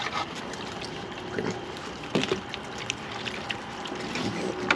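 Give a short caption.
Water sloshing and splashing lightly as young raccoons wade and paddle about in a shallow plastic kiddie pool, with many small clicks and knocks scattered through it.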